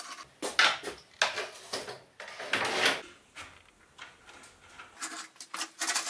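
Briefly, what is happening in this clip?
Workshop assembly noise: steel parts and hand tools clinking, knocking and scraping irregularly.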